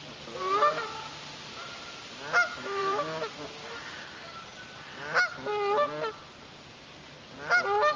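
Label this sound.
goose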